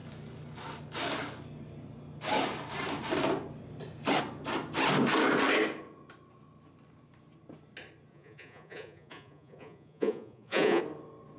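Wooden support block being fastened to a jet engine's metal mounting bracket: several short bursts of wood rubbing and grinding, the loudest about halfway through, with small knocks between them. A cordless drill is being used on the block near the end.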